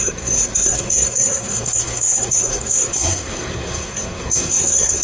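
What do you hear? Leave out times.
A 10-month-old orange-and-white tabby cat playing on a quilted blanket: irregular scratching and rustling of claws and paws on the fabric, with a few soft knocks as it pounces.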